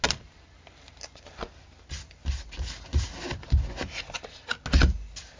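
Tarot cards being dealt from the deck and laid face up on a table: a sharp snap just after the start, then a run of soft slaps and thumps as cards are flipped, put down and slid into place, the loudest about four and a half seconds in.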